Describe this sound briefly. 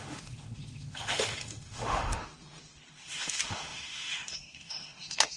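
Small birds singing fast trills, a run of rapid repeated notes heard a few times, over a quiet outdoor background.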